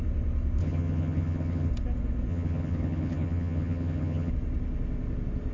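Kometa hydrofoil's diesel engines running steadily, heard on board as a deep, even rumble with a steady hum over it.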